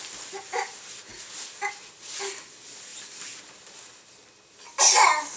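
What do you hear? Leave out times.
A baby babbling and squealing.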